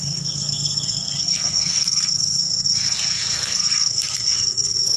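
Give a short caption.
Insects trilling in a steady, high, rapidly pulsing chorus.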